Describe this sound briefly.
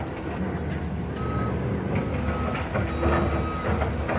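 Demolition excavator at work: its diesel engine runs steadily, and its hydraulics whine on and off.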